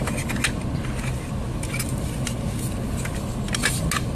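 Clear acrylic eyelash boxes being handled: a few sharp plastic clicks and taps, two in the first second and two close together near the end, over a low steady hum.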